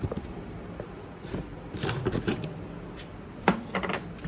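Hands handling plastic containers and packaging: scattered clicks, taps and rustles, with a sharp click near the end, over a faint steady low hum.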